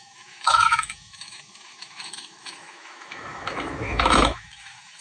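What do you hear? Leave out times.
Spinnerbaits and a small plastic bag being handled over a plastic tackle box tray.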